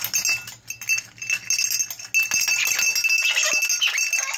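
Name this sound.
parrot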